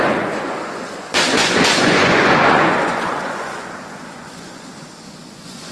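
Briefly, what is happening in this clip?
Polenböller, powerful Polish firecrackers, going off one after another: about six sharp, loud bangs, each trailing into a long rolling echo.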